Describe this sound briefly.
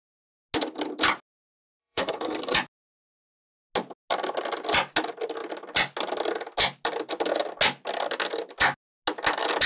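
Small magnetic balls clicking and clacking together as they are handled.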